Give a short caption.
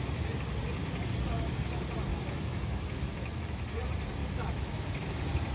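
Steady low rumble of idling engines and passing street traffic heard from inside a stopped truck's cab, with a vehicle horn tooting.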